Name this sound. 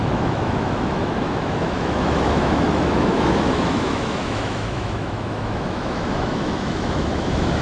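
ocean surf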